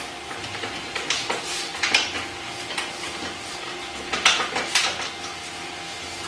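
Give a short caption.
Hand screwdriver driving screws through a 35 mm concealed cabinet hinge into plastic dowels in a particleboard door, with scattered scraping clicks of the tool against the metal hinge, over a steady low hum.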